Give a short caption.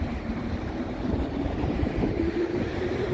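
Traffic on a wet street.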